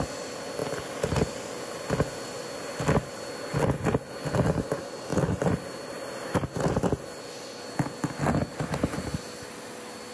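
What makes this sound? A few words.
vacuum cleaner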